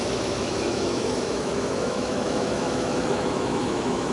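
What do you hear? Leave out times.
Tractor-driven threshing machine running steadily under load while threshing pearl millet, a loud continuous mechanical drone.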